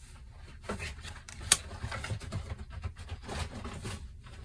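Tarot cards being handled: light rustling and scraping, with one sharp tap a little under two seconds in.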